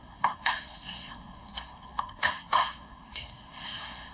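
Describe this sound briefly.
Small screwdriver working the screws out of an Acer Aspire 3 laptop's plastic bottom cover: a busy run of clicks, scrapes and light taps.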